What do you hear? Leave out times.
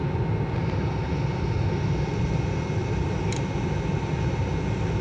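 Steady low rumble of a moving passenger train heard from inside the coach through closed windows, with a couple of faint clicks.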